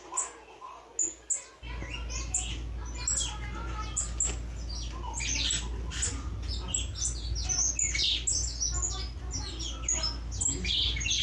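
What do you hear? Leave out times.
Saffron finches, an adult and its fledgling in a cage, chirping: many short, high chirps in quick, irregular succession.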